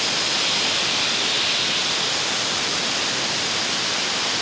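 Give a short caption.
Dry ice blasting gun giving a loud, steady hiss of compressed air and dry ice while it blasts limescale off machine parts.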